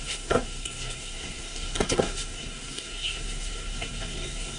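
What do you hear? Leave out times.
Grated radish frying in a steel kadai while a metal spatula stirs it, with a faint sizzle.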